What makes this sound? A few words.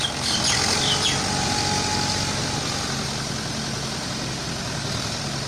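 tractor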